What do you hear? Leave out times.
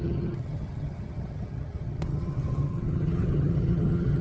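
Tour bus engine running as the bus drives through city traffic, its low drone rising and falling with the bus's speed.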